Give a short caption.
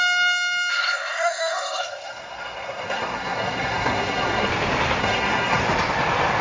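Freight locomotive sounding its horn: two short toots.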